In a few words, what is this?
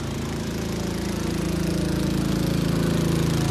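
boat engine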